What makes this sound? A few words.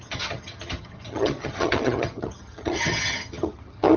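hand tools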